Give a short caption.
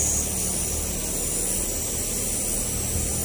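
Steady high-pitched insect chirring that pulses evenly, over a low steady hum.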